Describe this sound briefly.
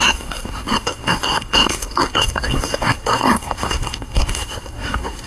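Concrete pavers being stacked one by one onto a lightweight concrete test panel as a load: repeated irregular clacks and short scrapes of block set down on block.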